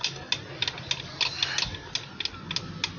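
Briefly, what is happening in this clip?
Irregular sharp metallic clicks and clinks of a wrench and bolt as a motorcycle seat-mounting bolt is unscrewed.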